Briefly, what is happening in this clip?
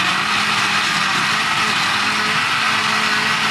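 Homquip countertop blender motor running steadily, blending lemon-mint juice with ice, a loud even whir with a steady hum under it.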